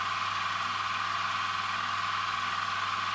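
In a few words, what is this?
milling machine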